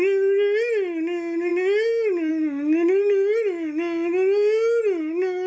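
One voice humming a wandering tune in an unbroken line, the pitch gliding up and down.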